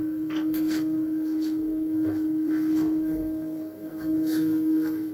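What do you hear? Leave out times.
A steady hum held at one pitch, with a few faint light taps over it.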